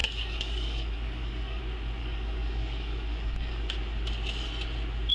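A large pot of chicken and dumplings at a rolling boil, bubbling over a steady low hum, with a spoon knocking against the pot about three times as it is stirred, the last knocks ringing briefly.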